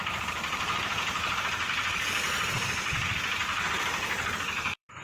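Engine-driven spray pump running steadily under a continuous hiss of pressurised spray from the hose line, broken off abruptly about five seconds in.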